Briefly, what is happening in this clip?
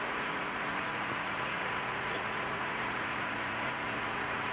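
Steady hiss of an open air-to-ground radio channel between transmissions, with a faint steady hum and tone, heard during the space shuttle's ascent.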